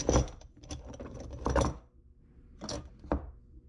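Empty .50 BMG brass cartridge cases in black links clinking and clattering against each other and the wooden workbench as they are handled and set down, in three bursts.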